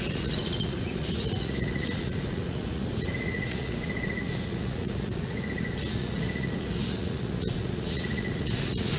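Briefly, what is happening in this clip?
Forest ambience: a steady high-pitched insect drone.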